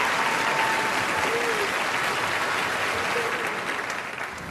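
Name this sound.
audience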